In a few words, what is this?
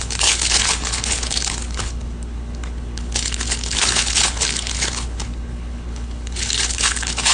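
card pack wrapper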